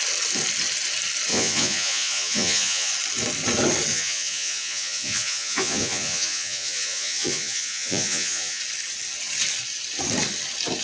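Pelmeni sizzling in a frying pan as a splash of water boils off in the butter, with a steady hiss. A wooden spatula stirs and scrapes them in short knocks every second or so.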